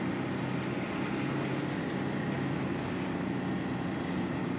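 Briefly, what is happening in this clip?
Snowmobile engine heard from the rider's seat, running steadily along a trail.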